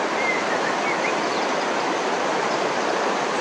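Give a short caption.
Shallow mountain creek rushing over rocks and boulders: a steady, unbroken rush of running water.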